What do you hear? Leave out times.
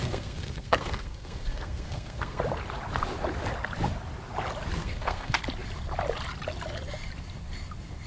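Feet wading through ankle-deep water, making small irregular splashes over a low steady rumble.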